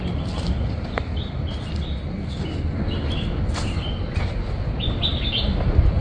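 Birds chirping, short high calls scattered through and coming in a quick cluster near the end, over a steady low outdoor rumble.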